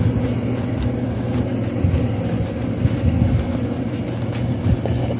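Low, uneven wind rumble on the microphone, with one sharp click right at the start.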